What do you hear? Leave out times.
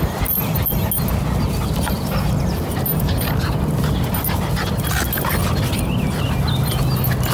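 Two dogs, a Staffordshire bull terrier–Rhodesian ridgeback cross and a cockapoo puppy, play-fighting: panting and low play growls.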